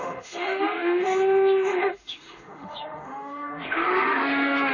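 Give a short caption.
Cattle mooing: several long, drawn-out moos whose pitch rises and falls.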